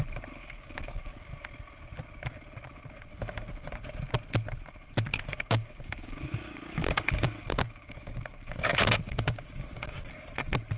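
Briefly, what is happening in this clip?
Dirt bike engine running and revving up and down on a rough trail, with the bike clattering and rattling over rocks and ruts. A few sharp knocks stand out.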